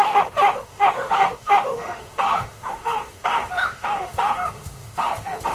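A troop of baboons giving a rapid, overlapping run of harsh alarm barks and screams, about three calls a second: the troop mobbing a leopard.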